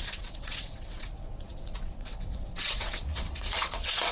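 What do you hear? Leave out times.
2015 Panini Contenders Draft Picks football cards and their pack wrapper being handled.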